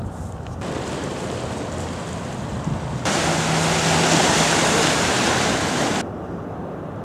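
Outdoor wind and waves, with wind buffeting the microphone. The steady noise steps up suddenly about three seconds in and drops just as suddenly about six seconds in, as the footage is cut.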